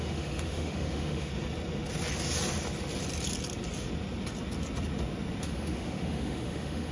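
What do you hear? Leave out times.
Large stainless pot of water at a rolling boil, a steady bubbling with a deep rumble.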